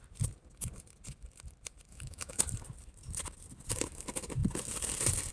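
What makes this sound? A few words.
shrink-wrap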